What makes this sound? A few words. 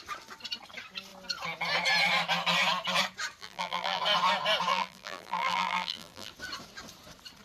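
poultry flock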